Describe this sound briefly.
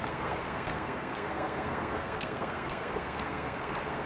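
Close-miked chewing of whole steamed squid: faint, irregular wet mouth clicks, about a dozen, over a steady background hiss.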